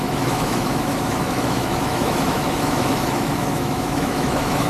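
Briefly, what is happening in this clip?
Passenger ship's engine droning steadily under the wash of water along the hull.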